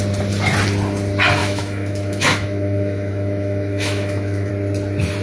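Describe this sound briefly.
A small fluffy dog gives short, sharp barks and whimpers while playing with a kitten. The noises come singly, a handful of times, over a steady low hum.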